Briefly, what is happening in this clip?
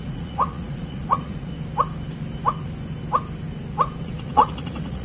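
White-breasted waterhen calling.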